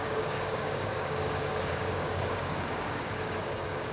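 Kiya 95 series diesel track-inspection train running across a railway overbridge: a steady running noise from the engine and wheels on the rails, with a faint held tone through it.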